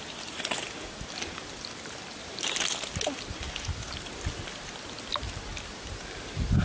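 Scattered splashes and knocks in shallow water, with a cluster about two and a half seconds in and a low, heavier slosh or thump near the end.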